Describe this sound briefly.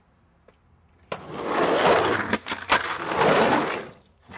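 Skateboarding across several cut-together clips: wheels rolling on rough concrete with sharp clacks and smacks of the board hitting ledges and ground.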